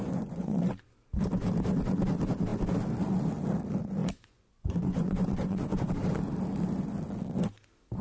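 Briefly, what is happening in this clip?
Long fingernails scratching fast over a microphone's foam sponge cover, right on the mic: a dense, deep scratching noise.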